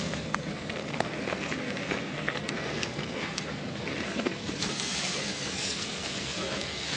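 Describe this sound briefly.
Mountain bike riding fast along a dirt singletrack: tyres rolling over the dirt and wind rushing over the microphone, with a constant run of small clicks and rattles from the bike and twigs.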